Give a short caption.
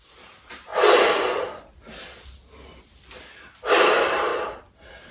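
A person breathing hard through a dumbbell squat-and-press set.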